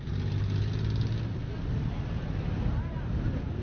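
City street traffic: a steady rumble of vehicle engines and road noise that fades in at the start, with faint voices mixed in.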